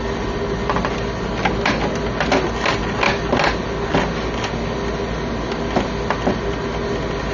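Short sharp clicks and knocks from handling the printer's scanner unit as its side lock is pressed and the side is worked free, clustered in the middle with a few more later, over a steady low hum.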